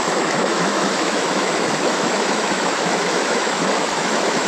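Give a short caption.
Creek water running steadily, an even rushing hiss, with a few faint low thumps.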